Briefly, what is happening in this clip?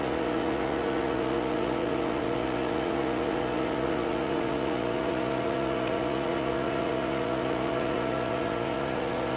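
A steady machine hum runs throughout.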